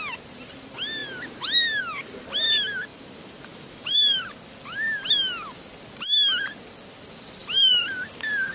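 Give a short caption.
Kittens meowing over and over, short high-pitched calls that rise and fall, sometimes overlapping one another.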